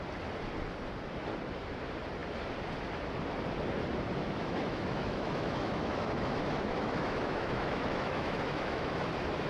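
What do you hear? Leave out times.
Sea waves.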